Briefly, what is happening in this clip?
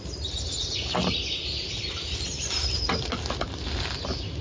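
A beef patty sizzling faintly in a Mini-Trangia frying pan.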